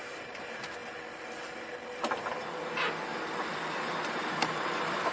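Steady din of idling truck engines on a ferry's enclosed vehicle deck, echoing off the steel, growing a little louder after about two seconds. A few sharp metallic clanks come through, the first about two seconds in.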